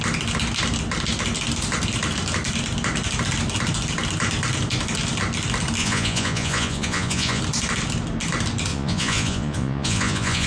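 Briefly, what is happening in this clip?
Fast continuous typing on a Salamander TKL mechanical keyboard fitted with unlubricated stock Cherry MX Brown tactile switches, broken in over five years, and original Cherry POM keycaps, in an undampened sandwich-mount case.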